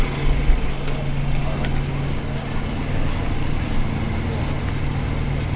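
A steady low motor hum, with an uneven wind rumble buffeting the microphone.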